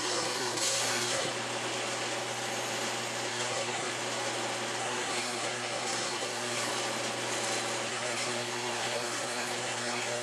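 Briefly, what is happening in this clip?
Metal lathe running steadily while an aluminum slug is drilled from the tailstock: a continuous machine hum with several steady whining tones.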